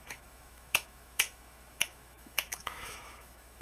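A string of about seven sharp, short clicks at irregular intervals, with a brief soft rustle about three seconds in.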